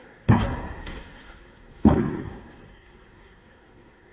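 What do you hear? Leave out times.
Heavy atlas stones thudding onto a wooden platform and onto the floor, each impact loud and echoing in a large metal-clad shed.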